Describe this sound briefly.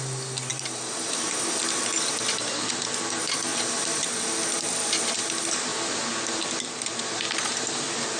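Irregular metal clicks and clinks from a ratchet wrench working a tight bolt on an engine.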